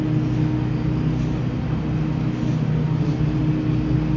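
Steady low mechanical hum of a supermarket's refrigerated dairy cases, several fixed hum tones over a constant rumble.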